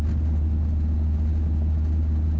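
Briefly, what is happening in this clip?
The 1966 Triumph Spitfire's 1147 cc four-cylinder engine runs steadily while the car is driven along, making a loud, steady low drone with road noise.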